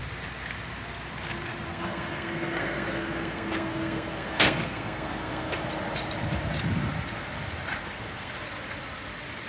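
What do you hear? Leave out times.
A vehicle engine running steadily.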